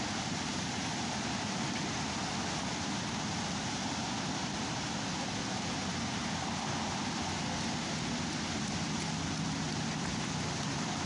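Steady rushing noise from a fireboat's water cannons spraying, with a low drone underneath.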